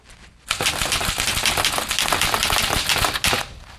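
Keys of a red manual typewriter being struck in a fast, dense run of clacks for about three seconds, starting just under a second in.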